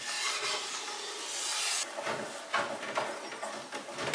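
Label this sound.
screwdriver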